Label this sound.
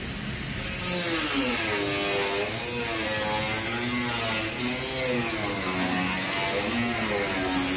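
spray gun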